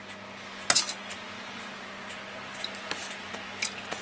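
Metal spoon clinking against a stainless steel bowl while fat is skimmed off a sauce: a short cluster of clinks about a second in, then a few faint ticks.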